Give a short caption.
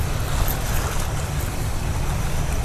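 Low, fluctuating rumble of wind and choppy water around an open fishing boat.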